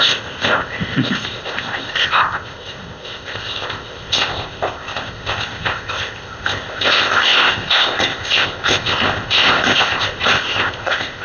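Bamboo poles and split strips knocking and clicking against each other as they are handled, irregular at first and coming thick and fast for the last few seconds.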